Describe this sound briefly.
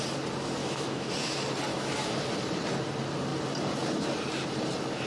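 A sewer inspection camera's push cable and reel being worked, with scattered metallic clicks and clanks over a steady low hum.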